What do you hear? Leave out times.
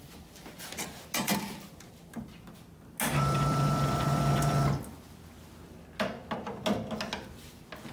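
Clicks and knocks of espresso gear being handled.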